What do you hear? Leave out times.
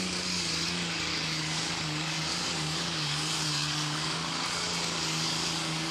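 Super stock pulling tractor's diesel engine running flat out at high revs as it drags the weight-transfer sled down the track.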